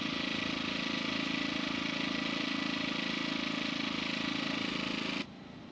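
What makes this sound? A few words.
engine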